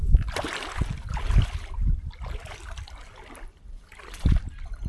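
River water sloshing and splashing around an angler's legs as he wades through the shallows with a hooked fish on the line, in uneven surges that are loudest in the first couple of seconds.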